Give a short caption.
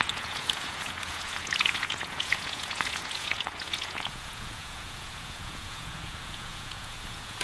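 Hot oil sizzling and spitting over a campfire as sliced potatoes sauté in a frying pan and beer-battered fish deep-fries in a metal mess tin.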